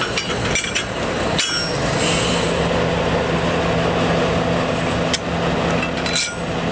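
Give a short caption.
DSA273 diesel shunting locomotive idling close by with a steady engine hum as it buffers up to a carriage, with sharp metal clanks of the buffers and chain coupling at a few moments.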